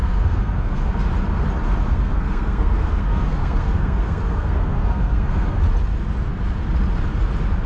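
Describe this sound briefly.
Inside the cabin of a 1966 Ford Galaxie 500 convertible on the move.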